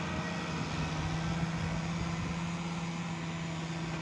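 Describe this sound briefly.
International Harvester 1486 tractor's turbocharged six-cylinder diesel running steadily under load as it pulls a six-row planter past.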